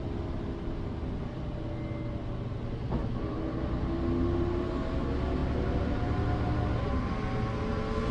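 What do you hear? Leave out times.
Inside a 1992 Mercedes-Benz O405 bus under way: the OM447h six-cylinder diesel rumbles, and the drivetrain whine from the ZF 5HP500 automatic gearbox and rear axle rises in pitch as the bus accelerates.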